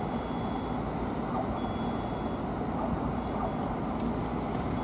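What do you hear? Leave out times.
Electric multiple unit running slowly into the platform with a steady rumble.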